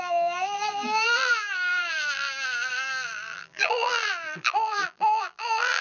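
A grown man's vocal impression of a crying baby, made through hands cupped over his mouth. One long wail that rises and falls in pitch, then from a little before three and a half seconds in, about four short broken cries.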